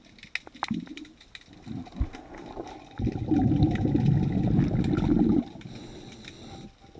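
Underwater, a diver exhaling through a regulator: a low bubbling rumble that starts abruptly about two and a half seconds in and cuts off about two and a half seconds later. Faint clicks and knocks are scattered around it.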